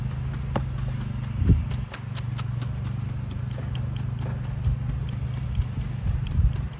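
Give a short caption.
Three-pronged hand cultivator raking soil out of the roots of a clump of sod: quick, continuous scraping strokes with loose soil falling, and a few sharp clicks of the metal tines.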